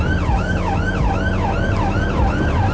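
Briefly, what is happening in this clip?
Ambulance siren heard from inside the cab.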